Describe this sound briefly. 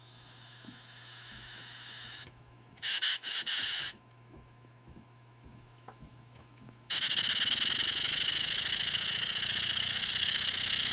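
Stuart 10V single-cylinder model steam engine being run on compressed air.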